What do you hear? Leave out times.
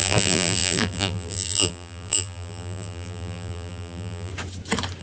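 A wooden spoon clicking and scraping against a glass bowl as a thick chili-paste seasoning is scooped and stirred.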